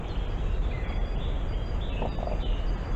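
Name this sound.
crane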